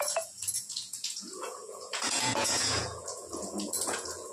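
Aluminium cooking pots and utensils clinking against each other on a gas stove, with a short ringing clink near the start. About two seconds in comes a second-long burst of hissing from the hot pan.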